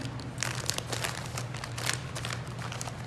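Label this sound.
wool tearing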